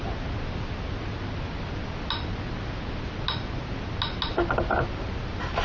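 DRSB-01 radiation survey meter clicking at random, uneven intervals over a faint hiss as it picks up radiation from radium-painted WWII German aircraft instrument dials. Single clicks come a second or so apart, with a quick burst of several clicks about halfway through.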